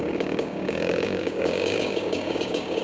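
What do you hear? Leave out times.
Honda CR500 dirt bike's single-cylinder two-stroke engine running at low revs with a steady rapid popping, heard close up from the rider's helmet.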